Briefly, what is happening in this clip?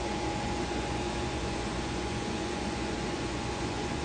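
Steady whirring hiss of running cooling fans, with a constant thin whine underneath; nothing sudden stands out.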